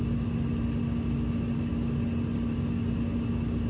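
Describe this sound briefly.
A motor running steadily, with a constant low hum that holds one pitch throughout.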